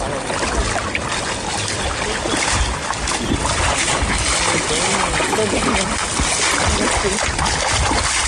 Walking on the shore, splashing
Feet splash in the water as they walk on the shore.